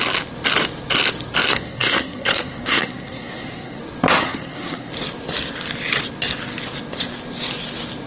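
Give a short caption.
Cooking sounds.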